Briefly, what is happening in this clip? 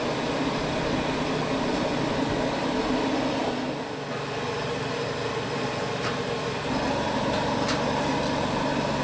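Steady hum of a small motor running.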